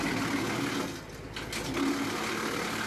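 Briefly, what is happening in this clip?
Tractor engine running steadily, driving a PTO-driven wood chipper through its power take-off, with branches chipped at times.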